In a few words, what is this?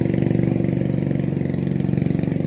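boat engine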